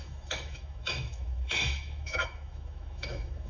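Metal fork clinking against a ceramic dish while stirring and scooping spring-roll filling: about six light clinks at uneven intervals, the loudest about halfway through.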